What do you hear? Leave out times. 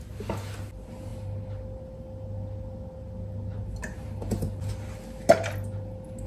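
A handful of short, sharp clicks and knocks of a metal spoon and glass bottles against a glass mixing bowl.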